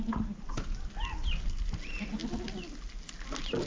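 A goat bleating twice: a short call at the start and a longer, wavering one a little past halfway. Scattered sharp clicks sound around the calls.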